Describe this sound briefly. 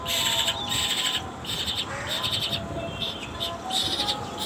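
A young black-feathered bird giving repeated raspy begging calls, one after another, while being hand-fed with a syringe.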